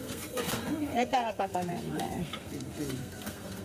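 Indistinct voices of nearby shoppers talking, with a few short clicks and rustles mixed in.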